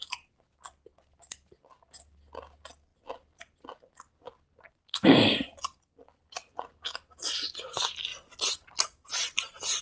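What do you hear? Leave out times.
A person chewing mouthfuls of fried rice close to the microphone: many small wet mouth clicks, with a few louder, longer bursts of chewing.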